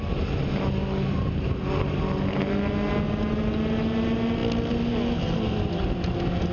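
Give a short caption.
Locost club race car's engine heard onboard, held steady on the starting grid.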